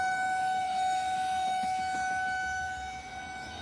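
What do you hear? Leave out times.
Freight train of tank cars rolling past, the wheels rumbling on the rails.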